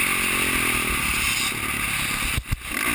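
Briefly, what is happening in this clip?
Dirt bike engine revving hard and easing off over and over, its pitch rising and falling through the gears, heard from the rider's helmet over a steady rumble of wind and track noise.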